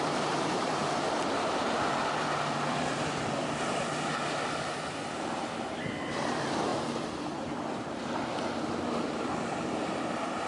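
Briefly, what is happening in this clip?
Ocean surf washing onto the shore: a steady rush of small breaking waves that swells and eases.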